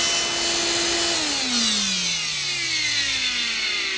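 Wet/dry shop vacuum running as a blower, switched off about one and a half seconds in. Its motor whine and air rush then fall steadily in pitch as it spins down.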